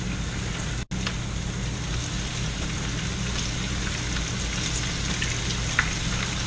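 Battered burbot pieces frying in hot vegetable oil in a pan: a steady sizzle with scattered crackling pops.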